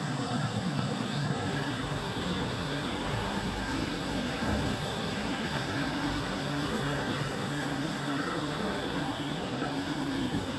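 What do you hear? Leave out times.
Tacchella 1623U universal cylindrical grinder running: a steady mechanical hum with several constant tones over an even whirr. A short louder noise opens it.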